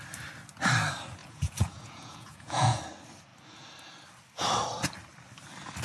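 A man breathing hard from the exertion of a steep uphill climb: three heavy exhalations about two seconds apart, with faint scuffs and knocks of footsteps between them.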